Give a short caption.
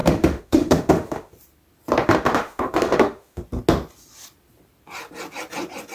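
Hands handling a cardboard toy box with a clear plastic window: rubbing, tapping and pressing on the plastic and cardboard in short irregular bouts with brief pauses between them.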